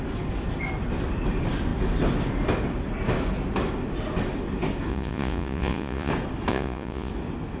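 Container freight train passing close by: a steady rumble of wagon wheels with irregular sharp clanks over the rail joints, several loud ones in the middle, easing slightly near the end as the last wagons go by.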